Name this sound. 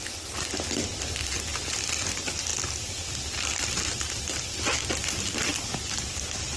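plastic wrapping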